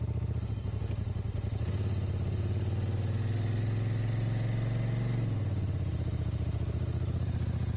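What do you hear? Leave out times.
A quad bike's (ATV) engine running as the machine crawls along a muddy forest track.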